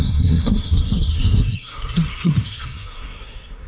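A bird singing a long run of rapid high whistled notes that slide slowly down in pitch, over a low rumble. Two short knocks come a little past halfway.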